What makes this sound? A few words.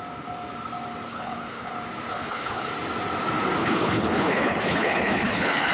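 level crossing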